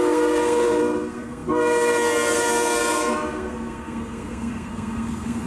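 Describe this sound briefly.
BNSF freight train's locomotive horn sounding for a grade crossing: a series of five blasts, long and short, over the steady rumble of the train.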